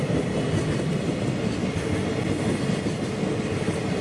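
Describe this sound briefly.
JR Freight container train's Koki flat wagons rolling past on the rails, a steady heavy rumble with the clickety-clack of wheels over rail joints.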